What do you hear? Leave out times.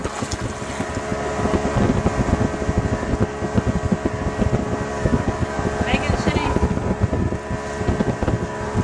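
Water splashing and lapping beside a boat for the first part.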